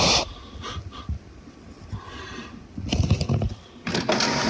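Small clicks and taps of a hand working an inkjet printer's front panel, with a cluster of taps about three seconds in; a steadier noise sets in near the end.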